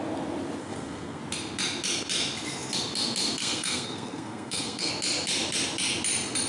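A small hammer tapping quickly on glazed ceramic tiles, in two runs of about ten strokes each at some five taps a second, every tap giving a short bright ring. A low steady hum runs underneath.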